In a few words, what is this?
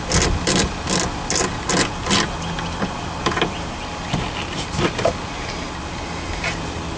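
instrument cluster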